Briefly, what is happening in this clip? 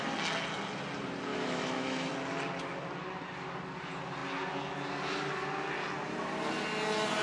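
Several race cars' engines running laps on a short paved oval.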